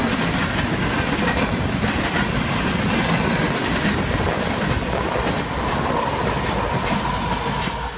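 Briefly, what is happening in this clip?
Freight train of open-top hopper cars rolling past close by.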